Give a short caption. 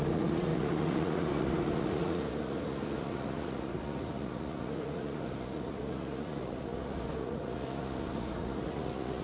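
Diesel engine of a self-propelled modular transporter running steadily under load, a constant hum with several steady tones.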